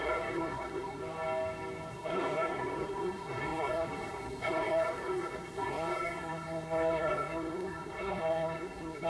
Winterfeldtplatz, Berlin, Deutschland - Winterfeldtplatz (Evening)
evening on the winterfeldtplatz in berlin-schöneberg. you can hear the wind in the trees and the bells of the church ringing 7PM.
Berlin, Germany